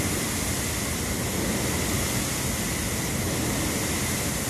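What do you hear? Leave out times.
Water rushing out through the open sluice gate of a flooded reservoir: a loud, steady rushing noise.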